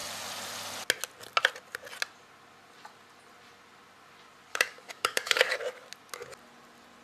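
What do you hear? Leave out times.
Kitchen handling noises.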